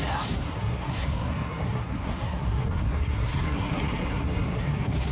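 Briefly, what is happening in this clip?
Gloved hands scraping and rustling in gravel and soil while pulling weeds, with wind rumbling on the microphone.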